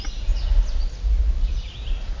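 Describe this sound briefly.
Songbirds chirping.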